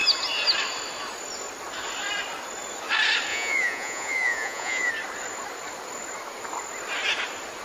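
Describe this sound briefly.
Tropical jungle birds calling over a steady background hiss: scattered whistles and calls from several birds.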